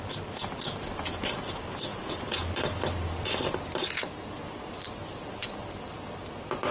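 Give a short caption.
Small plastic spatula scraping and tapping against a small clear bowl while stirring dampened Konapun powder into crumbly dough.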